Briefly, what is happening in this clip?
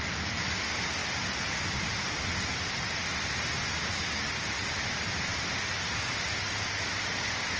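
Steady rain falling.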